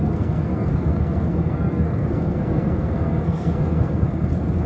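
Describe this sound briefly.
Steady roar of an Airbus A321's jet engines and rushing air, heard inside the cabin at a window seat over the wing.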